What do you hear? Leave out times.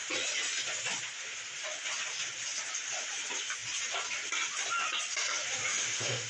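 Tap water running into a stainless steel sink, with ceramic plates and bowls clinking and clattering as they are rinsed and stacked.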